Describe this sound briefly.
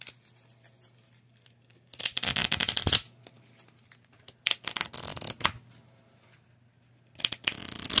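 Stiff playing cards being handled in the hands: fanned, thumbed through and squared into a deck.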